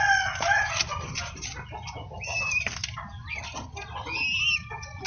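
A young albino dove flapping its wings while being hand-fed, with scattered rustling and clicks. There are two short wavering bird calls in the middle, and denser rustling near the end.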